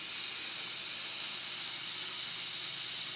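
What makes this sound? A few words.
air compressor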